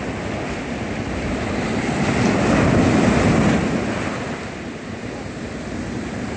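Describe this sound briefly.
Sea surf breaking and washing up a sandy shore, a continuous rushing noise that swells and eases with each wave.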